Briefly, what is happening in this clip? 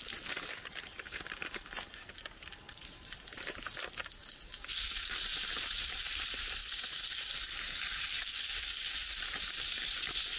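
Sausages sizzling in a small square frying pan over a campfire.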